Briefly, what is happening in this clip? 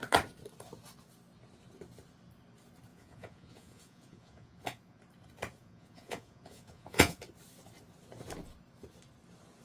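Handling noises: scattered clicks and knocks of things being picked up and set down.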